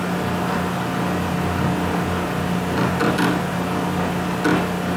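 Steady low electrical hum, mains hum in the recording, with a few faint short ticks a little after three seconds in and again near the end.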